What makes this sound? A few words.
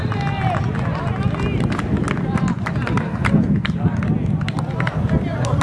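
shouting players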